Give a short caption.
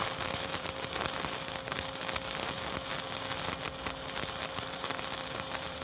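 Stick welding with a 7018 electrode on the cap pass.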